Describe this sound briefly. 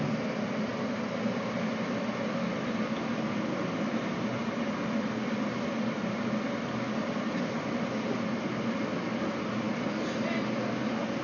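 Steady hum and hiss of commercial kitchen equipment around a deep fryer.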